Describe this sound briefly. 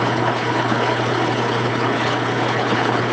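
Metal lathe running steadily at slow speed with a hole saw in the spindle cutting a cope into DOM steel tubing under power feed: an even hum with cutting noise and no chatter.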